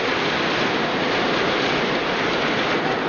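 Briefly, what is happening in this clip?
Arena crowd beating inflatable thundersticks together: a dense, steady clatter of many rapid clacks.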